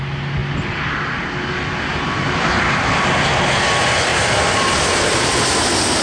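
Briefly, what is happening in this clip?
Jet airliner engines at takeoff power on the runway.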